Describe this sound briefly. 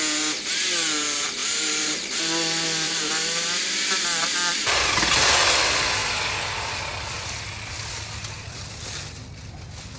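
A power saw cutting through beech branches.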